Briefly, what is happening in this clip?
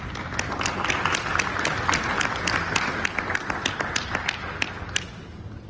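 Audience applauding.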